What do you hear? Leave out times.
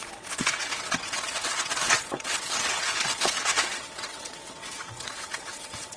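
Plastic packaging crinkling and tearing as a parcel is opened by hand: a plastic mailer bag, foam wrap snipped with scissors, and bubble wrap rustling.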